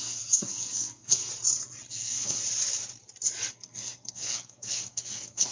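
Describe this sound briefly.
Washed rice sizzling as it is tipped into a hot pan of ghee and minced meat.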